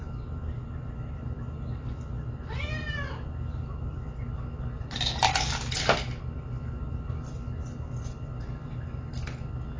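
A cat meows once, a short call that rises and falls in pitch, about two and a half seconds in. A couple of seconds later comes a louder clatter lasting about a second, as the pink plastic cups of a cat treat puzzle feeder are knocked by the cat's paw, over a low steady hum.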